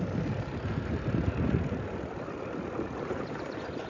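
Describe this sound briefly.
Loaded touring bicycle rolling over a wooden footbridge: a steady rumble of tyres on boards, with the bike and its strapped-on gear rattling.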